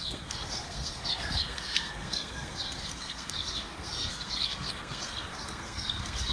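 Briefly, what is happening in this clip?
Many small birds chirping continuously in the background.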